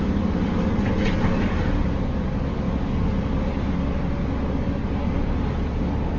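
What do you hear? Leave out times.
Regional train running along the track, heard from the driver's cab: a steady low drone of the drive and wheels on the rails.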